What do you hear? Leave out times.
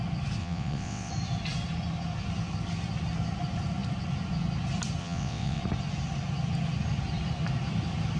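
A steady low mechanical drone, like an engine running.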